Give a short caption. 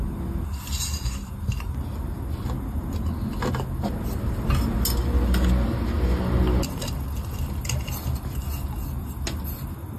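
Small clicks and scrapes of plastic and metal lamp parts being handled and fitted together, as a nut is turned on a threaded fitting and a plastic shade is pushed onto a gooseneck arm. The clicks come irregularly over a low steady hum.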